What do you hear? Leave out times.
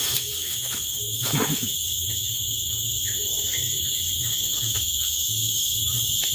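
A loud, unbroken insect chorus, shrill at several pitches at once, over a low, uneven rumble.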